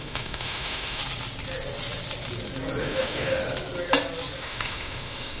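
Butter faintly sizzling as it melts on a hot cast-iron griddle, pushed around with a fork; a sharp tap of the fork on the pan about three and a half seconds in.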